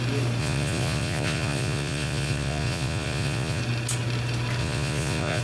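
Steady background hiss with a constant low electrical hum, and one faint click about three and a half seconds in.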